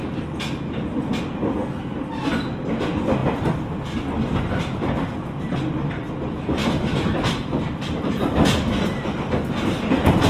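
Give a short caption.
Inside a JR East 701-series electric multiple unit running on the line, heard from the front of the car.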